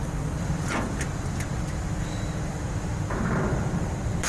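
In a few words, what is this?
knock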